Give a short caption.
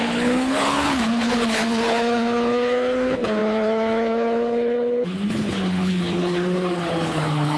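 Rally car engines at full throttle.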